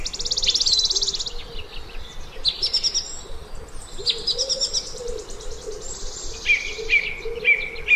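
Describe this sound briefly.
Small songbirds chirping and calling.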